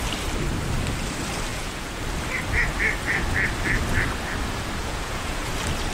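A waterfowl calls a quick run of about seven short notes, about four a second, starting about two and a half seconds in, over a steady low outdoor rumble.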